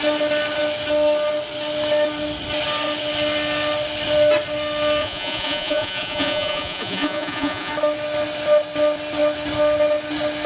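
CNC router spindle running with a steady high whine over a hiss as its bit carves a relief pattern into wood. The loudness swells and dips slightly as the cut loads the bit.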